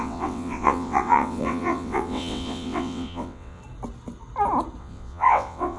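Four-week-old puppy crying in many short, high whimpers and yelps while being bathed under a running tap: it does not like the bath.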